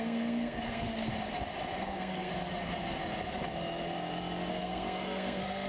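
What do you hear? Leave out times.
Racing pickup truck's engine heard from inside the cab, loud throughout. It revs up through the gears in repeated rising runs and drops back between them, under a constant rumble of road and wind noise.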